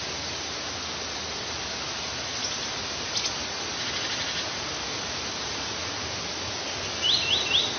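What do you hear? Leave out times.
Steady rushing of wind through forest trees, with songbirds chirping over it.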